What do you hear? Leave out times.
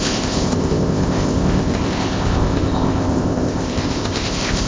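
Heavy wind buffeting the microphone of a moving snowboarder.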